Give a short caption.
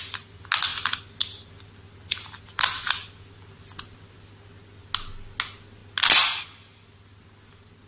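Small neodymium cube and ball magnets snapping together as a magnet sculpture is folded and pressed by hand: about ten sharp metallic clicks at uneven intervals, some in quick clusters.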